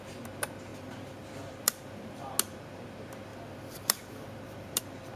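About six sharp clicks, spaced irregularly, as tactile push-button switches on a breadboard test circuit are pressed, over a steady low hum.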